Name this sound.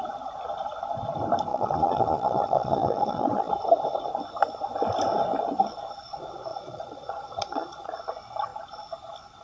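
water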